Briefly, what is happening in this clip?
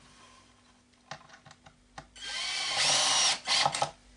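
Cordless drill driving screws into a wooden board in five short bursts. Two of the bursts break into a rapid, even pulsing.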